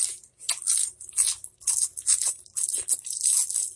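Raw lettuce leaves crunching as they are bitten and chewed close to the microphone, in a quick, irregular series of crisp crunches about two to three a second.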